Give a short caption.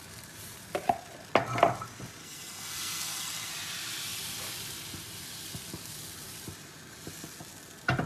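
Appam (hopper) batter sizzling in a hot non-stick appam pan as it is poured in and swirled.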